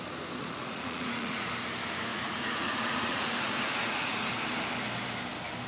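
A steady low motor drone over a broad rushing outdoor noise, swelling slightly over the first few seconds and then holding even.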